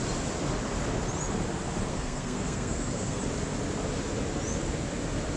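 Steady rush of a waterfall, an even, unbroken noise, with two faint high chirps about a second in and again near the end.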